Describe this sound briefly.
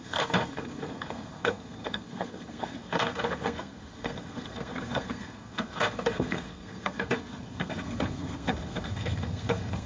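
Irregular clicks and knocks of hard plastic sewing machine housing parts and tools being handled and fitted together.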